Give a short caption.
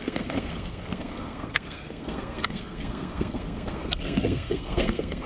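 Mountain bike rolling fast over a rough, muddy trail: steady tyre and trail rumble, with the bike knocking and rattling over bumps and roots.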